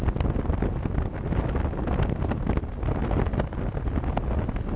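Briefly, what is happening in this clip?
Subaru WRX wagon's EJ207 turbocharged flat-four driven hard on track, heard onboard. The engine note climbs, breaks off at shifts and climbs again, under loud, steady wind and road noise with frequent crackles.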